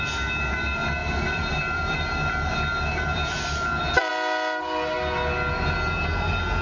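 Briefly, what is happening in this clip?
Freight train led by EMD SD60M diesel locomotives passing close by, sounding its horn in the grade-crossing pattern: two long blasts, a short one.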